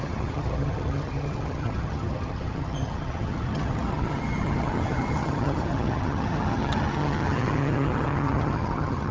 Soundscapes > Urban
Busy Night City Main Road - London
Slightly busy main road ambience, recorded in London at night. Includes cars passing by, bicycles passing by, distant horns, passing voices, slight footsteps and various clicking sounds.
ambience, traffic, night, field-recording, city, people, london, noise, busy, street